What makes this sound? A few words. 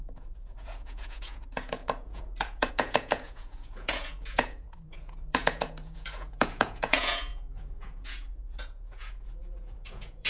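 metal clinking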